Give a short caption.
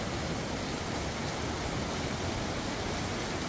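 Heavy rain pouring down steadily onto a waterlogged street, a dense, even hiss.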